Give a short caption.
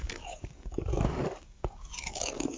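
Close-miked crunching and chewing of refrozen shaved ice dusted with matcha powder and sesame seeds: dense, rapid crisp crunches as bites of the hard ice are broken up in the mouth, with brief let-ups between bites.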